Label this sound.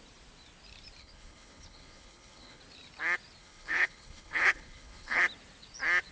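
duck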